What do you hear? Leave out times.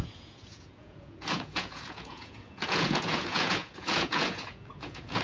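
A laminated plastic rice sack rustling and crinkling as its tied top is worked open by hand, in a run of short scratchy bursts.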